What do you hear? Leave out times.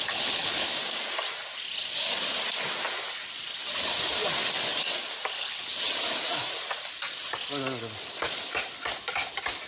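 Rustling of leaves and branches.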